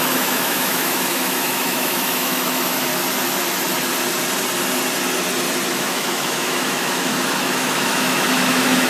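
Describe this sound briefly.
Cooling fans in an outdoor telecom equipment cabinet running with a steady whir and an even hum.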